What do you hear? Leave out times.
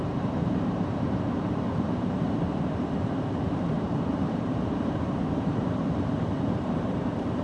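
Blizzard wind rushing steadily, with a deep rumble from wind buffeting the microphone.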